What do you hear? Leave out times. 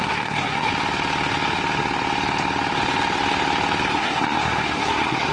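Zubr 15 hp mini tractor's engine running steadily under load, driving a rear rotary tiller through the soil.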